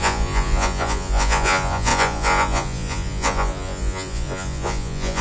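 A wooden spatula stirring and scraping mint paste and onion around a nonstick kadai, giving irregular clicks and knocks against the pan, thicker in the first half, over a faint sizzle of frying in oil.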